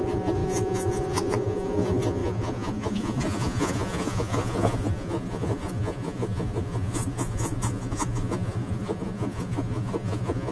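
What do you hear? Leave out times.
A guinea pig biting and chewing melon rind, lettuce and celery: bursts of rapid small crunching clicks.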